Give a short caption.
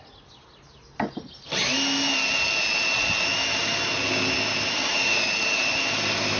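Cordless drill with a countersink bit running at steady full speed, countersinking angled screw holes.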